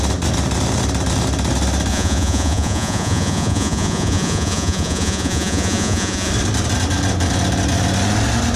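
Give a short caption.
Mazda B2000's 12A rotary engine running through a new full stainless exhaust, its note shifting up and down in pitch a few times.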